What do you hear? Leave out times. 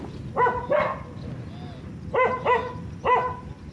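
A dog barking repeatedly in short barks, singly and in quick groups of two or three, about fourteen in all.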